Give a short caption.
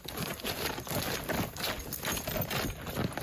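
Irregular clicks, knocks and rustles of a vaqueiro's leather gear (gibão jacket and riding kit) being handled and adjusted next to a standing saddled horse.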